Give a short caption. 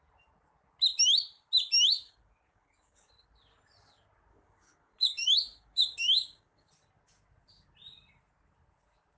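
Cucak ijo mini (lesser green leafbird) calling.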